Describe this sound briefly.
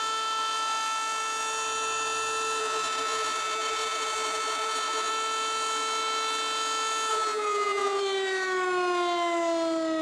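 Fire station alarm siren on its mast, sounding the call-out alarm for the volunteer firefighters.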